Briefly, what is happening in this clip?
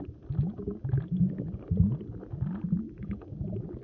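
Sound-design effects of the inside of the body.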